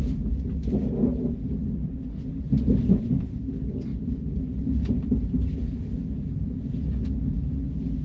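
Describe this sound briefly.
KTX high-speed train running on the rails, a steady low rumble heard from inside the passenger cabin, with occasional faint clicks and knocks.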